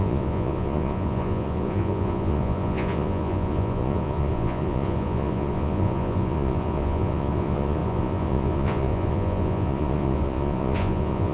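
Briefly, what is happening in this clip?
Hotpoint front-loading washing machine with its drum turning steadily at low speed as the spin phase begins: a steady motor hum.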